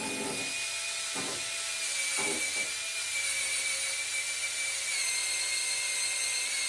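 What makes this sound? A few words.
drill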